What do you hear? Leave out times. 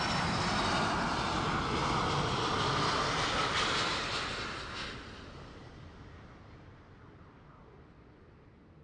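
Boeing 767-300ER freighter's two GE CF6-80C2 turbofan engines on final approach, passing close by.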